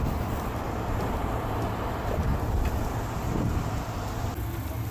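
Air-conditioning condensing unit running: condenser fans giving a steady rushing drone over a low hum.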